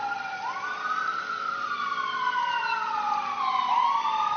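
Ambulance siren wailing in slow rises and falls, with a second wail overlapping out of step with the first.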